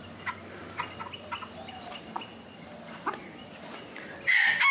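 Chickens clucking softly every so often, then near the end a rooster crows loudly and suddenly.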